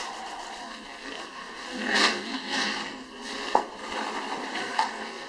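African bush elephants drinking at close range: water splashing and sloshing as trunks draw up water and squirt it into mouths, with short splashy bursts, the loudest about one and a half and two and a half seconds in.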